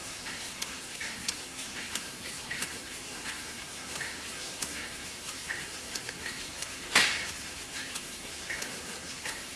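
Warmink mantel clock's mechanical movement ticking steadily, about four ticks every three seconds. A single sharp knock about seven seconds in, louder than the ticking.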